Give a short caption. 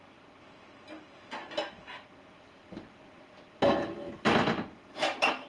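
Dishes and cutlery clattering as a dishwasher is unloaded.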